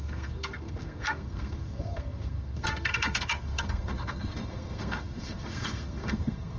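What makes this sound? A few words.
wrench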